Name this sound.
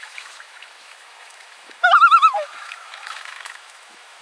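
bird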